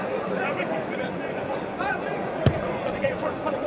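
Thin stadium ambience at a football match: a steady crowd hum with faint, distant shouts from players and spectators. About two-thirds of the way through comes one sharp thud of a football being kicked.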